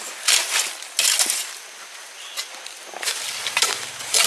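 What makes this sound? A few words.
rooster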